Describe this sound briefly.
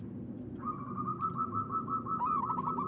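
Zebra dove (perkutut) cooing.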